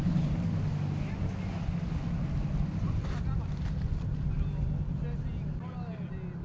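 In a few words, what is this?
boat engine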